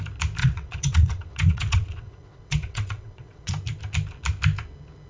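Typing on a computer keyboard: quick runs of keystrokes, with a short pause about halfway through.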